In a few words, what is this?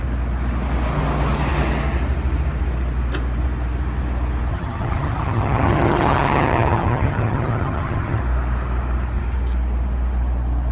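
bollard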